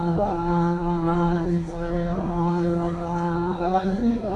Seoul - Great Hero Hall, Seoul
Outside The Great Hero Hall, Seoul